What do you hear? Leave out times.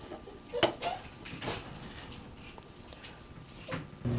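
A few light, scattered metal clicks and taps from the small vial tube and end cap of a machinist level being handled and fitted over a granite slab.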